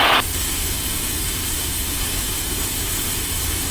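Steady, dull drone of a Cirrus SR20's single piston engine and propeller heard inside the cockpit, throttled back to about 50% power. The higher sounds drop away about half a second in, leaving only a low hum.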